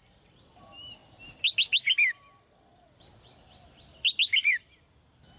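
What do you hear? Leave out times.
Red-whiskered bulbul singing.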